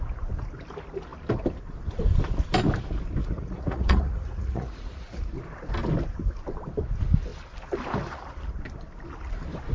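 Wind rumbling on the microphone over small waves lapping against a boat hull, with a few scattered knocks.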